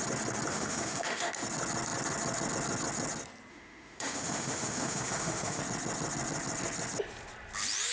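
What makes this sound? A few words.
sharpening stone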